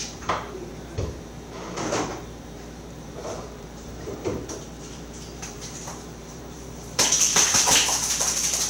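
Light knocks of jars and bottles being handled on a kitchen shelf. About seven seconds in, a loud, rapid rattling of a small handheld container starts suddenly and keeps going.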